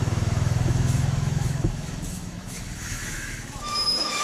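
A motor vehicle's engine running close by with a fast low pulse, stopping about two seconds in; near the end a high-pitched squeal sets in.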